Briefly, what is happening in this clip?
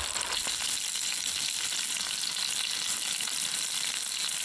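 Hot oil sizzling and crackling steadily around panko-breaded venison schnitzels shallow-frying in a cast iron skillet.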